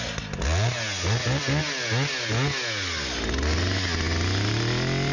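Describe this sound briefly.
Stihl MS 881 Magnum 122 cc two-stroke chainsaw running.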